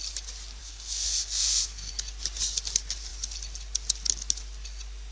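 Typing on a computer keyboard: irregular key clicks over a steady low hum and hiss.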